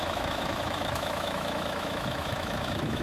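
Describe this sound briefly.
Mercedes-Benz Actros 1846 tractor unit's diesel engine idling steadily.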